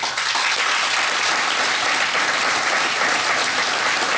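Audience applauding, the clapping starting abruptly and holding steady throughout.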